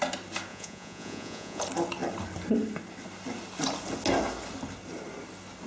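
Nineteen-day-old Australian Kelpie puppies play-fighting: short low puppy growls and grunts, the loudest a little before two and a half seconds in, then scuffling with a couple of sharp knocks around four seconds. It goes quieter after that.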